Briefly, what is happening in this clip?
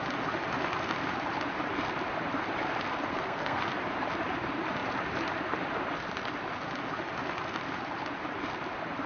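Steady rushing of a flowing river or stream.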